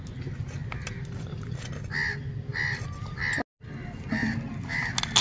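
Crows cawing: five caws in two runs of three and two, each about half a second apart, over a steady low background hum. Scattered clicks and a sharp knock come in a little after the middle.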